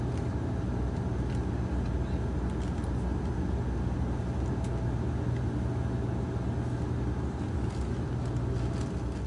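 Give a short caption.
Steady drone of a Dash 8-100 twin-turboprop's engines and propellers heard inside the passenger cabin, a strong low hum under a broad rushing noise.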